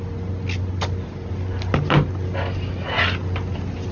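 Scissors snipping fiberglass cloth with a few light clicks, then a clunk about two seconds in as the scissors are set down on cardboard, followed by soft rustling of cloth and paper towel, over a low steady hum.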